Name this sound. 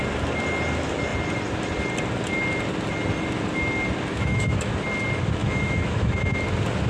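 reversing alarm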